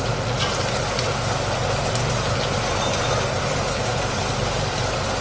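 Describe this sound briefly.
Ginataang hipon (shrimp, squash and string beans in coconut milk) simmering in a wok on an induction cooktop: a steady bubbling hiss over a low hum.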